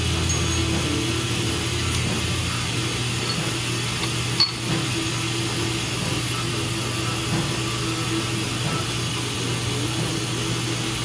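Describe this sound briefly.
Steady low mechanical hum of the shop background.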